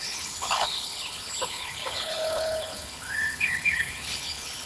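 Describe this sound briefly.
Morning countryside ambience: many birds chirping and calling in short scattered bursts over a steady high insect buzz.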